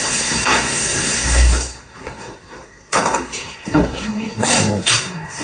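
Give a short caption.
Metal tongs, cutlery and plates clinking and scraping against a metal serving tray and dishes as meat is served out at a table.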